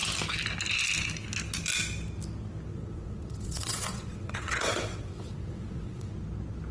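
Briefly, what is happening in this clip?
Small plastic cosmetic containers being handled and opened.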